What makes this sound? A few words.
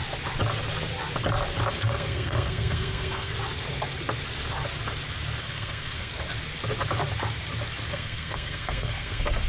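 chisel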